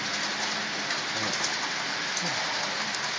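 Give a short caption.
Model steam locomotive running along the track of a model railway layout: a steady whir of its motor and wheels rolling on the rails.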